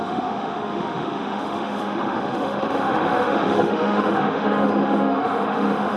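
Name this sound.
helicopter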